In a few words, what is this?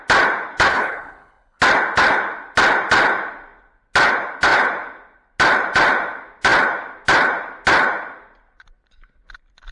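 pistol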